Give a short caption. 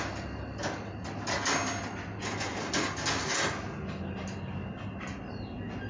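A cat scratching and shifting about in a cat litter box inside a wire cage.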